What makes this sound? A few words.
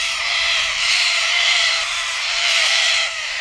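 cockatoo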